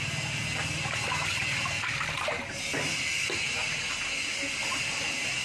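Water running and splashing as a wet dog is washed by hand in a tub, with a few short sharp splashes or knocks between about two and three and a half seconds in.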